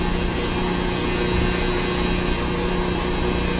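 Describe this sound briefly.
Steady electrical hum with a faint high whine, unchanging throughout.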